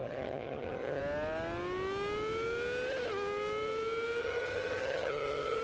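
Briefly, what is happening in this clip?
Sport motorcycle engine at full throttle in a flyby.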